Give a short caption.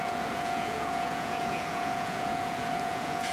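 A steady single-pitch tone, unwavering throughout, over an even background hiss.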